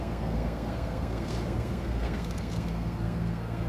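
Steady low mechanical hum of an idling motor, a constant rumble carrying a few steady low tones.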